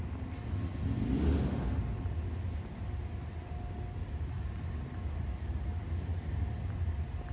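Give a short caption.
Steady low rumble of road traffic.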